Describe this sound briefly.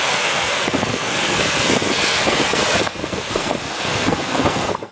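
Water rushing through the gates of a small concrete dam and churning into the rocky river below, mixed with wind buffeting the microphone.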